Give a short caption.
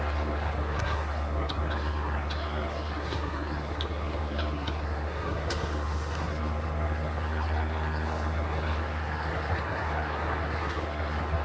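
Steady low outdoor rumble with an even background hiss, with faint short high chirps scattered through it.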